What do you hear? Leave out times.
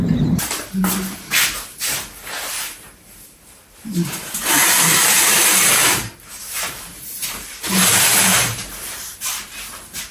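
Clothes rustling and small clicks and knocks as dry laundry is handled on metal drying racks, with two longer swells of rustling.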